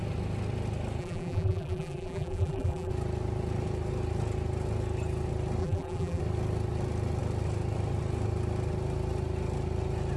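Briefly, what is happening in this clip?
Side-by-side UTV's engine running steadily while driving, with wind and ride noise over it.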